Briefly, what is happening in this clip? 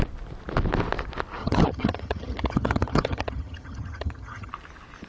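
Spitz puppy digging in a grass lawn with its front paws.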